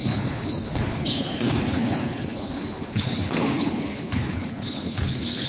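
Basketball bouncing on a hardwood court at irregular intervals, with short high squeaks of sneakers on the floor.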